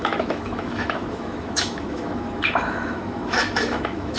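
Someone eating fast food: wet chewing and lip smacks, heard as scattered short clicks and smacks at an uneven pace.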